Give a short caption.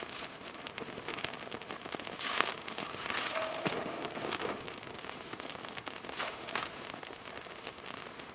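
Small kindling fire of twigs crackling as it catches.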